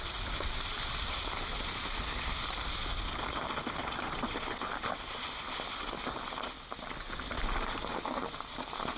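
E-mountain bike tyres rolling over dry fallen leaves: a continuous crackling with sharp clicks and rattles from the bike over rough ground, and the loudest jolt about seven and a half seconds in. Underneath runs a low rumble of wind on the microphone.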